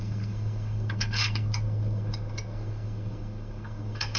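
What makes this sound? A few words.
bolts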